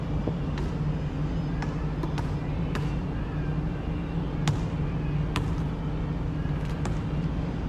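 Basketball bouncing on the court, a series of sharp, irregularly spaced bounces roughly once a second, over a steady low hum.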